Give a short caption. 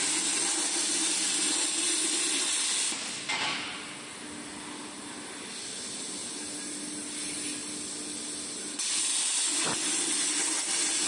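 Hypertherm MAXPRO200 plasma torch on a CNC cutting table cutting metal plate.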